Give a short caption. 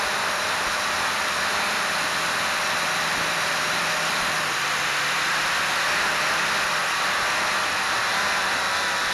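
Quanum Follow Me quadcopter's electric motors and propellers buzzing steadily in flight, with a hissing rush and a pitch that wavers slightly.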